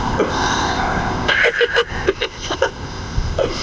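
Short quick bursts of a man's voice, with a steady low rumble underneath.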